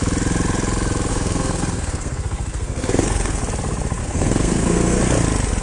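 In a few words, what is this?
motorcycle engine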